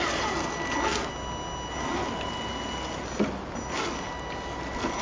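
Electric motor and drivetrain of an Axial SCX10 Deadbolt RC crawler whining steadily as it crawls over dry leaves, the pitch shifting as the throttle changes. Tyres crunch and rustle through the leaf litter in short bursts, with a sharp click about three seconds in.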